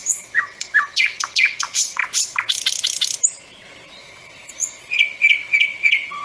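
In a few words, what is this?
nightingale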